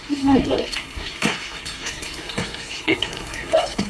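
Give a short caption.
Tableware clinking at a meal: spoons and bowls knocking together in a few sharp clinks, amid a steady rustle, with low voices murmuring.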